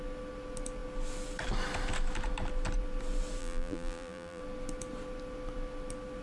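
Typing on a computer keyboard: scattered single clicks, with a quick run of keystrokes from about one and a half seconds in to about four seconds in, over a faint steady hum.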